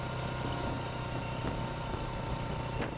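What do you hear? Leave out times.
Vehicle engine running while driving along a gravel dirt road: a steady low hum with a whine that drifts up and down in pitch.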